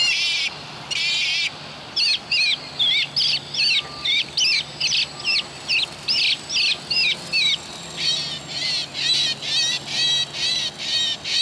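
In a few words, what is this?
bird call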